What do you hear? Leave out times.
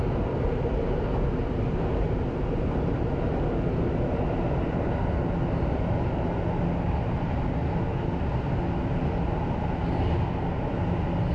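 Tokyo Metro Marunouchi Line subway train running through a tunnel: a steady rumble of wheels and running gear.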